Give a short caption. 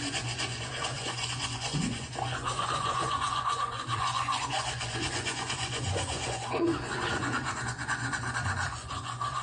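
Manual toothbrush scrubbing teeth in back-and-forth strokes, a wet rasping that goes on without a break.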